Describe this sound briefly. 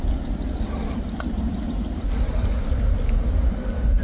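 A small bird singing faintly.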